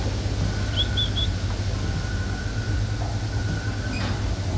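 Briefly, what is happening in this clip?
Steady low mechanical rumble and hum of dairy milking-shed machinery.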